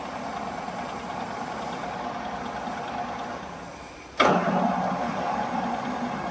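Tiger FU-120 universal milling machine's feed drive running with a steady hum that slowly fades, then a sharp clunk about four seconds in as the cross feed is engaged, after which the table feed runs with a louder steady hum.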